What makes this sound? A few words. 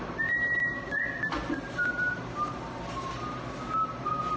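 whistling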